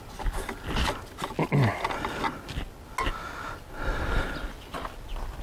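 Coolant draining from a Bobcat T595 cooling system through a hose into a plastic drain pan, with scattered clicks and knocks of handling as the radiator cap is released. The loudest moment is a brief low falling sound about one and a half seconds in, and there is a sharp click a little later.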